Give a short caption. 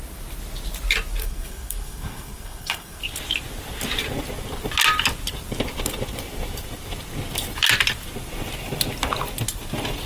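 Hand caulking gun in use.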